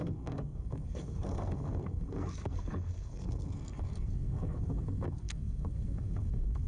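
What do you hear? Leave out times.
Wind buffeting the microphone in a steady low rumble, over water splashing and sharp knocks as a hooked fish is fought at the side of a kayak and scooped into a landing net.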